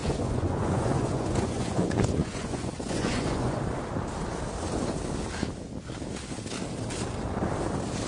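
Wind rushing over the microphone during a downhill ski run, with skis scraping and swishing over packed snow in the turns.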